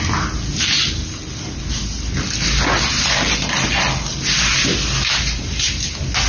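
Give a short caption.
Hair-cutting scissors snipping through hair in short, irregular, faint clicks as a bob is cut into to soften its sections.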